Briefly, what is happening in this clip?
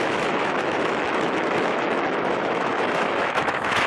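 Motorboat running at speed: a steady rush of wind on the microphone and water churning past the hull, with the engine blended into it.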